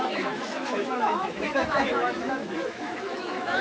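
Several people talking at once: overlapping conversational chatter from a small crowd, without a pause.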